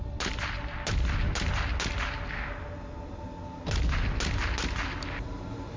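Suppressed gunshots from a SIG Spear rifle in .300 Blackout fitted with an Energetic Armament Peak 30 silencer: four quick shots, then after a pause of about two seconds three more.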